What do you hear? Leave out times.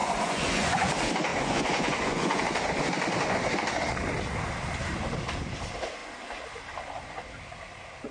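Class 387 Electrostar electric multiple unit in Gatwick Express livery running through the station without stopping. There are a few sharp clicks as it arrives.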